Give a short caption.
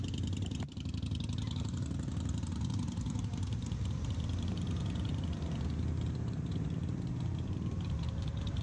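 Several motorcycle engines idling and pulling away one after another, a steady low engine drone.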